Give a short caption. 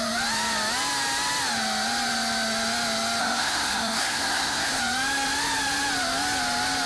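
FPV racing quadcopter's brushless motors and propellers whining, picked up by the camera mounted on the drone itself, so the sound is loud and close. The pitch wavers up and down with the throttle.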